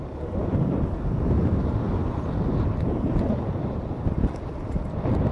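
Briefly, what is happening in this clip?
Wind buffeting the microphone: a loud, uneven low rumble that swells and dips.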